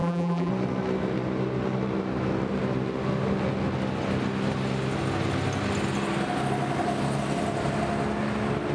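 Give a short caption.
Motor vehicle engines running with a steady drone as off-road side-by-sides, a small go-kart and a car drive slowly past.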